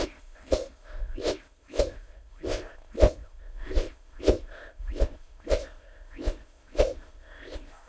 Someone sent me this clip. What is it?
Fighting Whoosh 4
By swinging our badminton racket through the air, we created something that sounds like an arm or a leg that makes a fighting whoosh sound through the air.
Air, Fly-by, Foley, Swing, Slash, Move, Whoosh, Leg, Wind, Punch, Arm, Slap